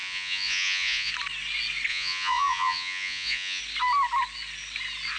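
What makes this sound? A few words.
frog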